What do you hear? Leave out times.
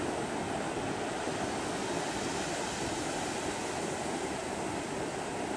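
Ocean surf breaking offshore and washing up a sandy beach: a steady rushing.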